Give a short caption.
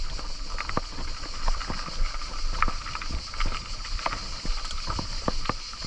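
Wind rumbling on the microphone of a moving bicycle, with irregular clicks and rattles from the bike over the road surface and a steady high hiss.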